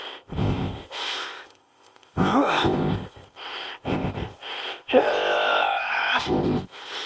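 A man panting hard with effort, letting out a short strained groan about two and a half seconds in and a longer one near the end.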